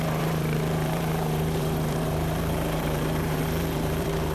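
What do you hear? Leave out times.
Bell 429 helicopter at takeoff power, its twin turboshaft engines and four-blade main rotor lifting it off the pad and climbing away. It makes a loud, steady rotor drone with a thin high turbine whine above it.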